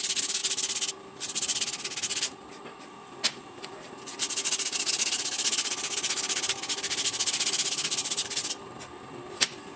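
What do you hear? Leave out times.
Sandpaper rubbed rapidly back and forth over the friction lining of a motorcycle drum brake shoe, scratchy and loud, in three spells of strokes with short pauses between.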